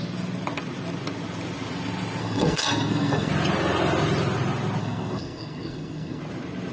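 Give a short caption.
Air pump of a Quick 850A hot-air rework station running with a steady low hum, set to its lowest airflow.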